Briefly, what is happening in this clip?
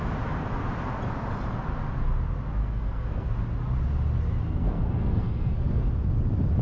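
Car being driven, heard as steady road and wind noise on a GoPro microphone.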